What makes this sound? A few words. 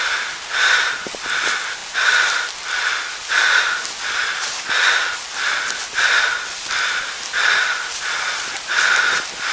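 breathing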